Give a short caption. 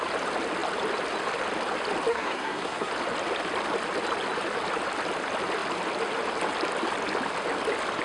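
Shallow river running over stones in a riffle: a steady rushing of flowing water that does not change.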